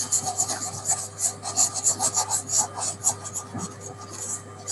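A stylus rubbing quickly back and forth on a tablet screen, erasing handwriting, as a run of dry scratchy strokes several times a second that stops just before the end.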